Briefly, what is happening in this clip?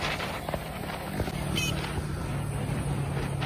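Motorcycle engine running steadily while riding at road speed, its pitch shifting with the throttle.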